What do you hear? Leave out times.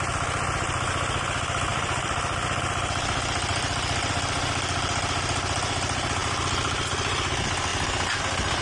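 An engine running steadily at an even speed with a rapid, unbroken beat.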